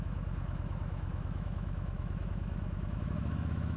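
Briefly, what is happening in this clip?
Yamaha V Star 1300's V-twin engine running as the motorcycle is ridden.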